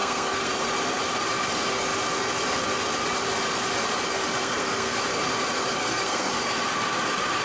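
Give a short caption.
Twin jet engines of an F-18 running at ground idle, picked up in the open cockpit as a steady rushing hiss with high whining tones.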